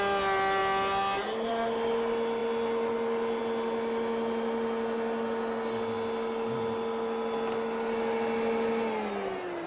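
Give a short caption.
Table-mounted router spinning up with a rising whine.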